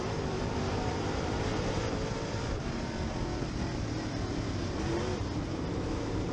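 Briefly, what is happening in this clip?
Super late model race car's V8 engine heard from inside the cockpit.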